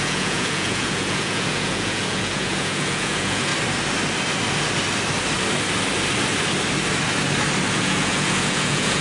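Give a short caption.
Machinery of a running circuit-board recycling line: a continuous rushing noise of motors, fans and conveyors with a low steady hum underneath.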